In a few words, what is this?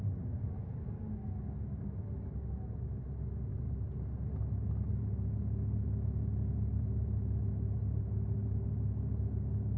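bus engine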